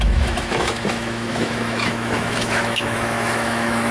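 The 1964 Ford Thunderbird's 390 V8 is switched off about half a second in and its low rumble stops. A steady low hum remains, and a few clicks and knocks follow as the car door is opened.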